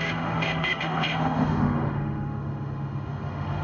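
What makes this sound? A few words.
car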